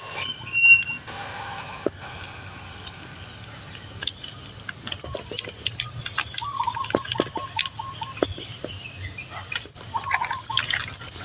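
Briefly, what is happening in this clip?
Steady drone of insects with short, repeated bird calls over it, and scattered sharp clicks and taps.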